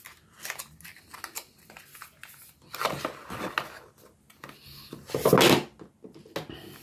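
Cardboard and paper packaging being handled: small clicks and rustles, a denser rustle about two and a half seconds in, and a short, louder rustle of card just under five and a half seconds in as the box's inner tray is lifted out.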